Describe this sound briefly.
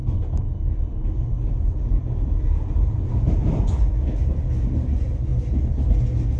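Tatra T3SU tram heard from inside the car as it pulls away from a stop.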